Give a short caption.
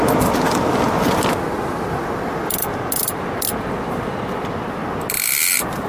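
Line pulled off a conventional reel by hand in four strokes.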